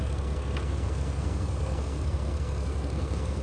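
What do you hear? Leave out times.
Diesel engines of Komatsu earthmoving machines, a crawler bulldozer and an excavator, running steadily at low revs, with a few sharp metallic clanks now and then.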